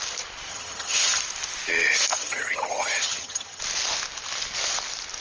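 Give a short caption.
Footsteps crunching irregularly through pine forest litter.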